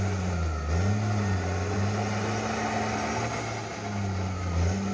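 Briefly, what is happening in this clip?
Crawler tractor's diesel engine working under load as the blade pushes earth and stumps, its pitch dipping and recovering a few times.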